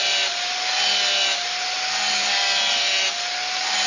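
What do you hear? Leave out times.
Hand-held angle grinder with a sanding disc whining as it shapes a cleaver's wooden handle.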